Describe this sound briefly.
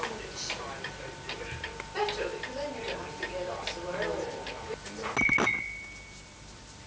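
A wall clock ticking faintly under muffled background conversation.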